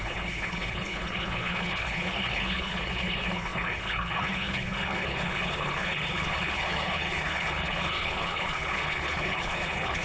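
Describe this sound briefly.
Polaris RZR 4 side-by-side driving steadily along a dirt trail, heard from inside the open cab. The engine and drivetrain run at a steady drone, with scattered knocks and rattles from the chassis and tyres over the rough ground.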